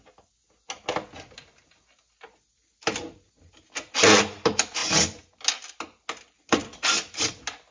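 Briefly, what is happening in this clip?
Cordless drill-driver run in several short bursts, backing fasteners out of a plastic seat-console bracket, with plastic scraping and rattling between the bursts.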